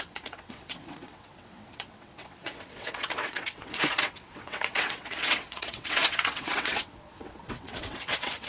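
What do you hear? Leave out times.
Pages of a 64-page Lighthouse stamp stockbook being handled and turned: irregular rustling and crinkling of the stiff pages and glassine interleaving sheets, with small clicks, coming in several bursts with short pauses between.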